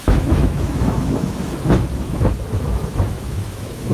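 A loud thunderclap breaks suddenly about a third of a second in and rolls on as deep rumbling with several sharper cracks, over steady heavy rain.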